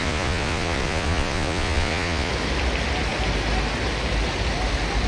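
Steady rushing city ambience with a low rumble throughout.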